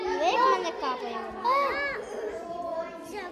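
Children's voices: two loud, high-pitched exclamations about a half and one and a half seconds in, then quieter chatter.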